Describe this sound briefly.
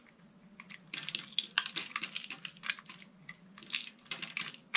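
Dry bar soap being cut and pried apart with a utility-knife blade: irregular crisp crunching and crackling as flakes and chips break off.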